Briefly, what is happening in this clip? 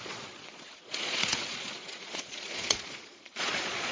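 Footsteps crunching and rustling through thick, dry fallen leaves, in an uneven series of crunchy steps.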